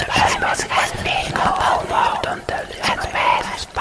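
Whispering voices, breathy, with words that can't be made out.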